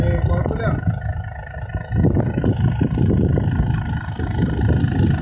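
A small boat under way on a canal: a dense, uneven low rumble of wind buffeting the microphone over the boat's running noise, with brief faint voices.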